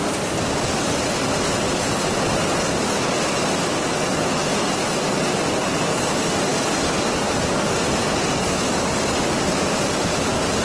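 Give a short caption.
Steady machinery noise of a poultry evisceration line: automatic evisceration machines and the overhead shackle conveyor running, an even rumble and hiss with no distinct knocks or rhythm.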